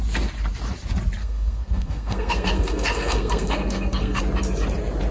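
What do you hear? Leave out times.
Maltese dog panting, with scattered light clicks of steps on a wooden floor as it follows along.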